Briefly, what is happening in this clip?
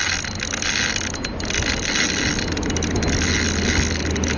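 Spinning reel being cranked steadily, its gears whirring and clicking as line is wound in.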